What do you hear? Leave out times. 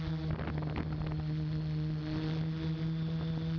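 MikroKopter multirotor drone's electric motors and propellers humming loudly and steadily in flight.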